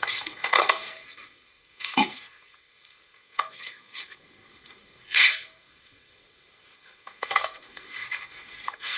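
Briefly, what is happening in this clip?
Keyboard unboxing handling.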